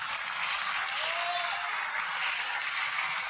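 Applause from a roomful of legislators: dense, steady clapping from many hands, with a faint brief voice heard through it about a second in.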